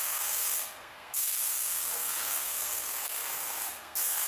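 Compressed air hissing from an air-fed spray gun in bursts: one running on from before, a long one of about two and a half seconds, and a short final one.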